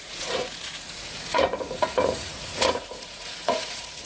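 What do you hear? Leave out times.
Egg-battered sandwiches frying in a Copper Chef square pan: a steady sizzling hiss.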